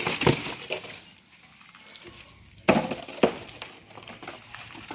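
Bamboo slats and rubble clattering as workers clear a collapsed earth embankment. There are sharp knocks in two short bursts, one at the start and another about three seconds in.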